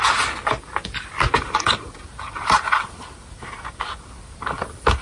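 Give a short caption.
Cardstock being folded and handled on a table: scattered rustles and crinkles.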